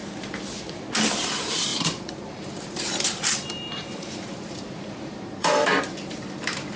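Handling of a plastic air fryer basket during unboxing. The basket drawer slides out with a short scraping rush about half a second in, cardboard packing rustles as it is pulled out, and later comes the loudest sound: a sharp clunk as the basket is set down on a glass tabletop.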